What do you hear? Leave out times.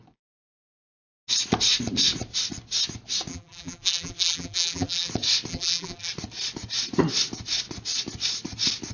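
Brisk back-and-forth scrubbing of a brush on a circuit board, cleaning it after soldering. A couple of short, fainter rubs come first.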